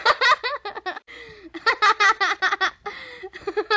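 A person laughing hard in three fits of rapid, high-pitched giggles.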